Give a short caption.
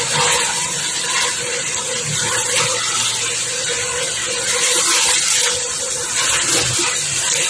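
Pork pieces in a thick braising sauce being stirred in an aluminium pot: wet sloshing and scraping under a steady hiss.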